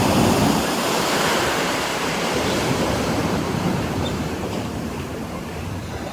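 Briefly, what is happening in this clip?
Small waves breaking and washing up on a sandy beach.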